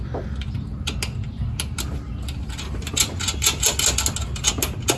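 Light, irregular clicks and taps from a rear coilover and its mounting hardware as it is fitted up into the suspension of an NA Mazda Miata. The clicks come thickest and loudest about three to five seconds in, over a low steady hum.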